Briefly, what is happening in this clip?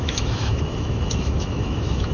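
A steady low rumble, with a few faint clicks of a utensil against a metal camping pot as food is taken from it.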